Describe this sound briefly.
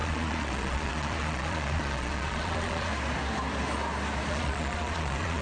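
Heavy rain pouring down steadily outside, an even rushing noise.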